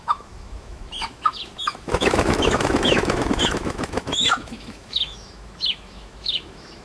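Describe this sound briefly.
Chickens clucking in short scattered calls.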